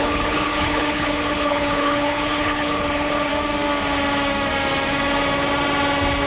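HUJIA Pro-21321 brushless cordless drill in hammer mode boring a 6 mm masonry bit into a concrete paving block: a steady motor whine over the gritty noise of the bit in concrete, sagging slightly in pitch about halfway through as the bit bites deeper.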